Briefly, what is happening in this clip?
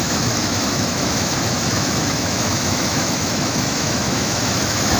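Whitewater pouring over a concrete weir into the plunge pool below: a steady, unbroken rush of falling water.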